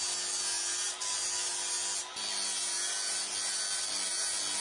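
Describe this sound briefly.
Cordless angle grinder with a flap disc grinding metal.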